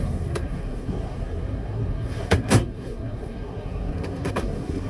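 Plastic dashboard glovebox lid being handled: a light click about half a second in, then two sharp knocks about two and a half seconds in as it is shut, over a steady background hum.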